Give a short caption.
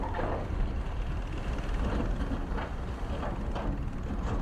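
Heavy diesel earthmoving machinery running with a steady, deep engine rumble, with a few sharp clanks scattered through.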